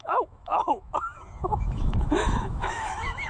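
A man laughing in a few short bursts, then a stretch of rushing noise with faint voice in it.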